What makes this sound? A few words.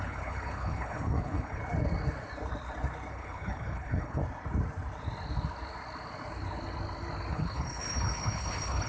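truck engine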